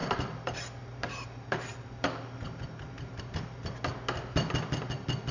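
Chef's knife rough-chopping cilantro on a plastic cutting board: quick knife taps, dense at first, then sparser and uneven, over a steady low hum.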